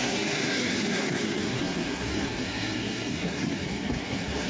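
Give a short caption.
PKP Intercity passenger coaches rolling past, a steady rumble with an irregular run of wheel clacks.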